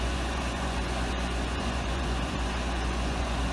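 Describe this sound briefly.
Delivery truck idling, a steady engine hum that does not change.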